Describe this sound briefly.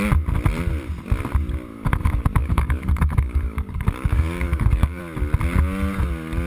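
Dirt bike engine running hard through snow, its pitch rising and falling over and over as the throttle opens and closes.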